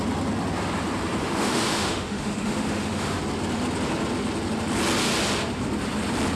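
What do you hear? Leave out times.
Drag car's big engine idling loud and steady while staged at the line, with five short rushing bursts that break over it at uneven intervals.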